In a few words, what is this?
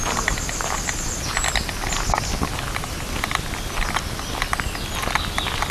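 footsteps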